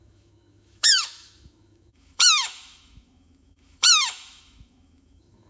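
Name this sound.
frog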